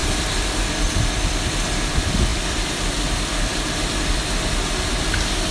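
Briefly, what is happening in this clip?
CNC machining center milling metal workpieces under flood coolant: steady machine hum with splashing coolant hiss, and several stretches of louder high hiss.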